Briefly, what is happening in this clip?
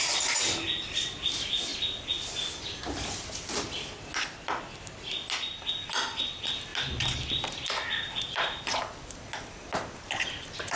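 Metal spoon stirring a spice paste in a small stainless-steel bowl: a quick, irregular run of light clinks and scrapes against the bowl. A thin, steady high tone sounds behind it in stretches.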